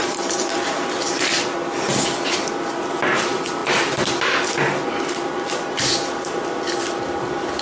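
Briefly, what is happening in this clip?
Cardstock and paper pieces being handled and pressed down by hand: scattered rustles, crinkles and light taps, with a faint steady hum underneath.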